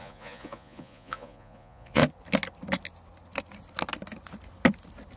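Handling noises from opening a beehive in winter: a handful of sharp knocks and clicks as the clear cover sheet and a bag of bee candy are lifted off the frames. The loudest knocks come about two and four and a half seconds in.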